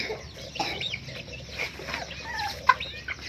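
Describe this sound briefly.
A flock of young chickens clucking and calling.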